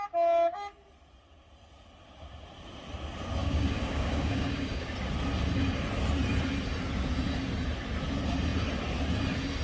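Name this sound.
train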